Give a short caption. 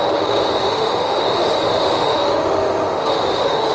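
A milling machine running an end mill into a steel block, a steady cutting noise with a high whine.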